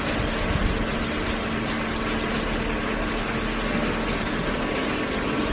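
Horizontal cardboard baler and its feed conveyor running, a steady machine hum over a dense, even noise.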